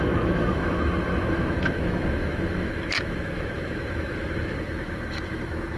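Motorcycle engine idling steadily, with a single sharp click about three seconds in and a few small clicks near the end.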